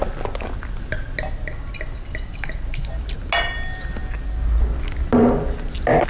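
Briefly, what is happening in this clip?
Red wine being poured from a bottle into a wine glass.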